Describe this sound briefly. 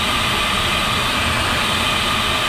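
AV-8B+ Harrier II's Rolls-Royce Pegasus vectored-thrust turbofan heard from inside the cockpit: a loud, steady jet noise with a whine while hovering for the vertical landing.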